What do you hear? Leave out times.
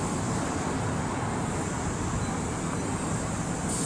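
Kintetsu electric train rolling slowly into the station: a steady rumble of wheels and running gear.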